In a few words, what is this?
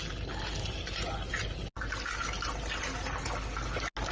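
frying food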